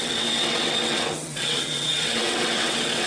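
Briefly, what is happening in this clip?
Wood lathe turning a wooden blank while a hand-held turning tool cuts into the spinning wood, a loud rasping scrape over the lathe motor's steady hum.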